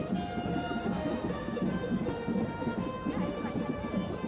Oxford Circus Underground Station, Oxford St, Soho, London, UK - Extinction Rebellion: Distant band and general hubbub